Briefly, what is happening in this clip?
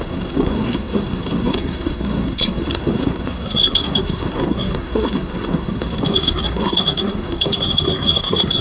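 Domestic cat purring steadily and faintly, with occasional small clicks.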